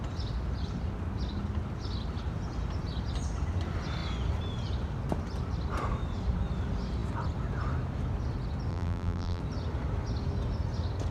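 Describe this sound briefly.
Birds chirping over and over, many short high calls, over a steady low rumble of wind on the microphone.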